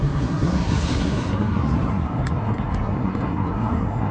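Steady rushing rumble of wind on the microphone over open water, heaviest in the low end, with a few faint ticks about two and a half seconds in.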